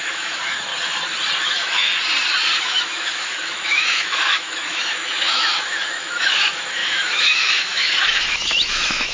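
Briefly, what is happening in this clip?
A flock of parrots and macaws calling together, a dense chorus of overlapping chattering calls.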